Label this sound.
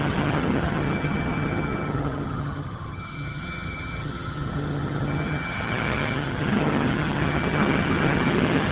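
wind noise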